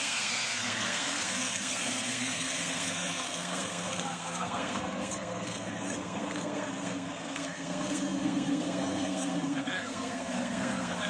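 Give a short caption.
Turbocharged Camaro drag car's engine running at a steady idle.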